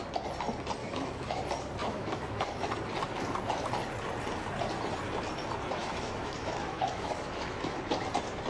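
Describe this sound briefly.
Horse hooves clip-clopping with the rattle of a heavy wooden wagon's iron-rimmed wheels, a dense, steady clatter of many small knocks.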